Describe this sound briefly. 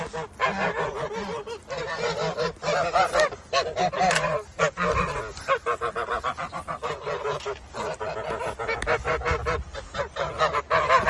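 Domestic geese honking continuously, many calls overlapping.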